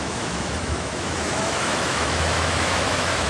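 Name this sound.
floodwater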